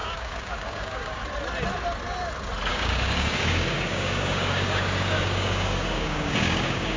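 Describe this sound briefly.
Farm tractor's diesel engine running close by.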